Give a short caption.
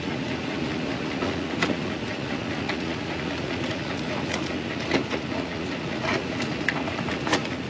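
Pickup truck idling steadily, with scattered clicks and knocks as the snow plow's power and controller connectors are handled and plugged in.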